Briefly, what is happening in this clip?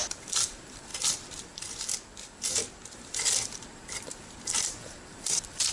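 Axe striking wood in a series of sharp chops.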